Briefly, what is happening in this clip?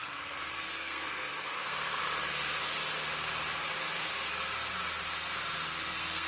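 Ursus C-360 tractor's diesel engine working hard under a heavy trailer load as it comes closer, its low steady note growing slowly louder.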